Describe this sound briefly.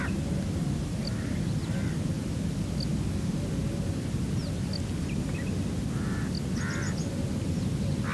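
Calls of several wetland birds.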